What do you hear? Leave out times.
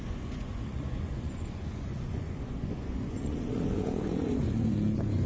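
Motorcycle riding through busy town traffic.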